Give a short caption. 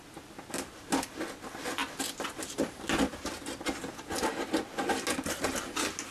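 Plastic model kit and its box and paper being handled: irregular rustling with light clicks and knocks.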